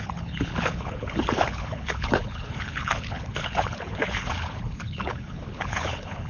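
Shallow river water sloshing and splashing irregularly around legs wading through it, over a low rumble. A bird repeats a short falling chirp every second or two.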